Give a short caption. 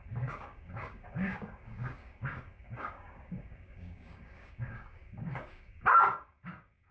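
Two dogs, a German Shorthaired Pointer and a Springer Spaniel, play-fighting.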